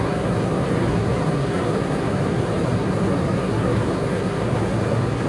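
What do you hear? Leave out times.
Multi-purpose chopper-shredder machine running at a constant speed: a loud, even mechanical drone with a fixed hum that does not change in pitch.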